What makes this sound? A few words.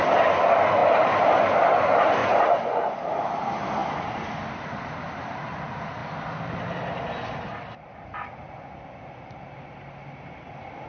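light-rail train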